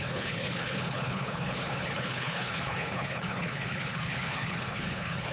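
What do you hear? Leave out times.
Claas Jaguar 970 forage harvester's MAN V8 engine running steadily under load while chopping maize, its drone overlaid by the rushing of the chopper and crop blower.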